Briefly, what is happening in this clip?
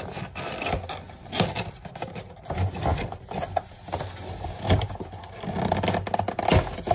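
Packaging being handled by hand: a cardboard box scraping and knocking on a desk, with protective wrapping crinkling and tearing. Irregular sharp knocks.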